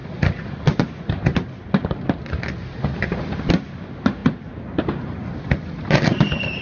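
Fireworks display: sharp, irregular bangs of bursting shells, several a second, getting denser in the last two seconds. Near the end a long whistle joins in, falling slowly in pitch.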